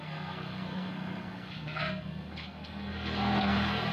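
A motor vehicle's engine running, growing louder to a peak about three and a half seconds in, then easing off.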